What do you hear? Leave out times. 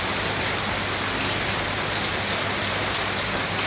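Steady rain falling on a wet street and roof, with nearby drops ticking sharply now and then.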